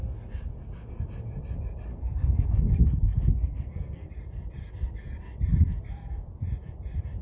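Pug panting in short, even breaths, about three a second, with low rumbling on the microphone that is loudest about two and a half seconds in.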